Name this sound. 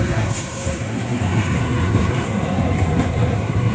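freight train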